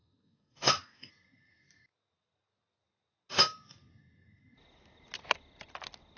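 Two shots from a .22 FX Impact M3 PCP air rifle about three seconds apart, each a sharp report with a brief ring. They are followed by a quick run of five or six sharp clicks.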